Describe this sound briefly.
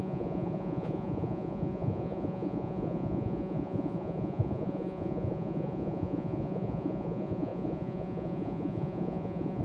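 Steady cabin noise inside a Boeing 737 airliner in flight on descent: the even rush of engines and airflow, with a faint steady hum running through it.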